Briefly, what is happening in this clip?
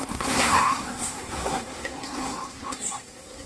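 Chickens calling faintly.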